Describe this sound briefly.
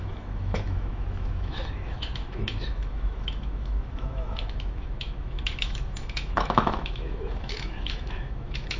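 Hand ratchet wrench clicking as bolts are run in on a brake caliper bracket.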